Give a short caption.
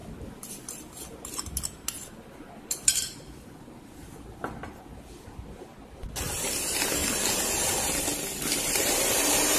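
A spoon scrapes and taps powdered sugar off a plate into a plastic bowl with light clicks.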